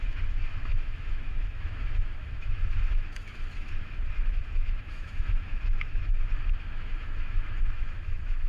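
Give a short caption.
Wind buffeting a helmet-mounted camera's microphone over the tyres of an enduro mountain bike rolling fast down a dry, leaf-covered dirt trail, with a few small knocks from the bike.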